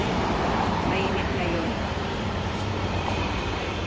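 Steady road traffic noise from passing cars and scooters, with faint voices of passers-by in the background.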